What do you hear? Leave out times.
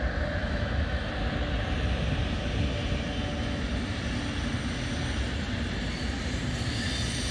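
Intermodal freight train carrying lorry trailers rolling past with a steady rumble.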